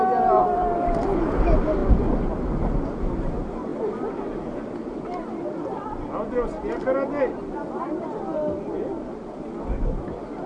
Snezka mountain, Czechia, from the grass perspective
15 August, 12:20